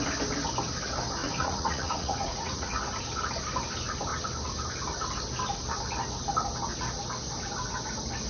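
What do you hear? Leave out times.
A man urinating into a plastic jug.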